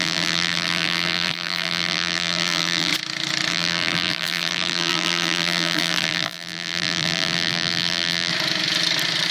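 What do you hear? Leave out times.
Cyclekart's small engine running, heard from on board.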